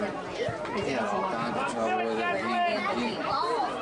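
Indistinct overlapping chatter of spectators' voices, with no clear words.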